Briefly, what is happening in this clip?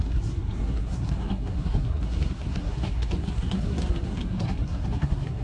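A car's engine and exhaust running at low speed with a steady low rumble, heard close up as the car creeps along.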